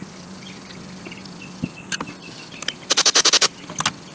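A rapid ratcheting rasp, about half a second long, a little over three seconds in, from hand work on the excavator's hydraulic fittings. A few light clicks and knocks fall around it over a steady low hum.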